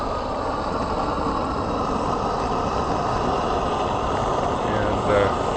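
Propane burner firing a small fiber-lined kiln: a steady, even rushing noise of gas and flame.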